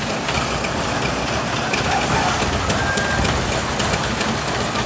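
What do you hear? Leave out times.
Construction machinery engine running steadily through a concrete roof-slab pour.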